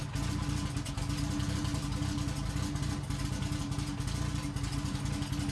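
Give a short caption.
Turbocharged Mitsubishi 4G63 four-cylinder engine of a drag car running steadily at idle, with no revving, loud and even throughout.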